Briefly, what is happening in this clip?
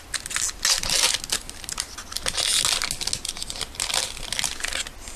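Magic: The Gathering booster pack's foil wrapper torn open by hand and crinkled.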